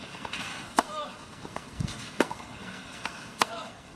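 Tennis rally: sharp racquet-on-ball hits about every second and a quarter, with shoe squeaks on the court after two of them and a dull thud about two seconds in.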